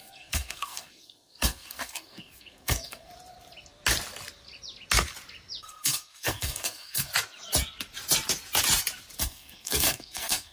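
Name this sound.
chopping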